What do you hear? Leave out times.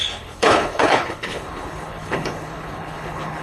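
Hand tools clinking and knocking on metal engine parts while the alternator, pulleys and belts are refitted to a BMW M20 engine: scattered sharp clicks and clanks.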